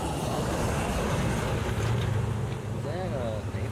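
A motor vehicle's engine running with a low, steady hum that swells in the middle. A brief voice is heard near the end.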